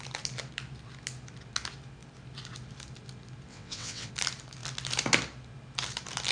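Clear plastic lollipop wrapper being crinkled and pulled off by hand, in irregular crackles that are loudest about four and a half seconds in and near the end.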